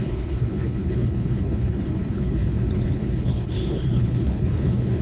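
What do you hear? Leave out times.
Steady road and engine rumble heard from inside a moving car in traffic.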